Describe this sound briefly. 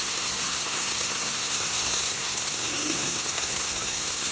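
Chicken breast and potato slices sizzling as they fry in oil in a pan.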